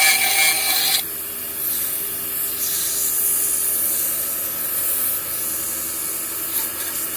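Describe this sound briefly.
Wood lathe spinning a Maackia amurensis burl pen blank while a hand-held turning chisel cuts it: a steady motor tone under dense scraping from the cut.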